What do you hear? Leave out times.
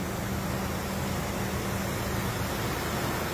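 Heavy-haul diesel tractor trucks running on a highway, heard from a car passing them, over steady road noise.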